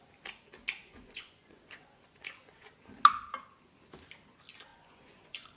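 Close-miked chewing of a mouthful of kimchi fried rice with the lips closed, wet mouth clicks coming about twice a second. About three seconds in, a sharp clink with a short ring as the wooden spoon is set down in the metal frying pan.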